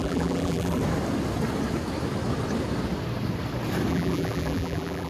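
Sea surf washing and swirling through a channel between shoreline rocks, with wind buffeting the microphone.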